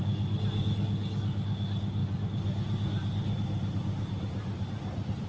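An engine running at a steady idle, a low even hum.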